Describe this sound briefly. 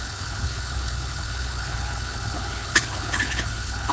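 Steady low kitchen hum.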